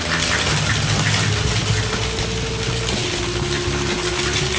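A metal cocktail shaker is shaken hard with ice and liquid inside, the ice rattling fast and continuously against the tin. This is the shake that chills and mixes an espresso martini of vodka, coffee and coffee liqueur.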